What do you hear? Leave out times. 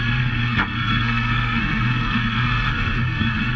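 Dirt-track modified race car's V8 engine running at a low, steady speed, heard from inside the cockpit as the car rolls slowly off the track.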